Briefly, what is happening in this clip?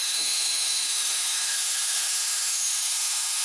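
Angle grinder with a cut-off disc slicing through a rusty steel leaf spring.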